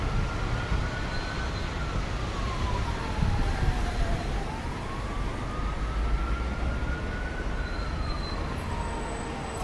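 A siren wailing slowly, its pitch climbing and falling about every six seconds, over a steady low rumble.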